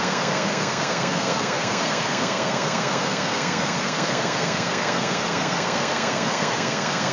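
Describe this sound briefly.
Steady, even rush of water pouring over a stepped river weir and churning into foam below it.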